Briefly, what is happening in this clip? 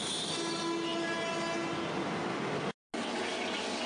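Hot oil in a wok over a gas burner: a steady hiss with faint crackles and a low hum.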